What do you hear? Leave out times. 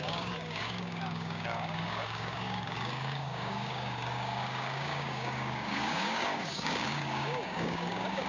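Off-road race car's engine revving up and down in steps as it labours on a boulder climb.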